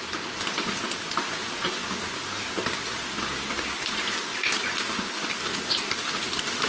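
Light rain falling on garden leaves and branches: a faint hiss with scattered drip ticks, and one sharper tick about four and a half seconds in.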